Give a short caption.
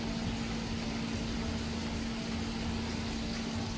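Liquid poured steadily from a bottle into a pot heating on a gas burner, over a steady rushing hiss and a low hum.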